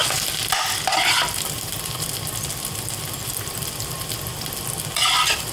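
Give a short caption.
Small fish frying in oil in a frying pan, with a steady sizzle.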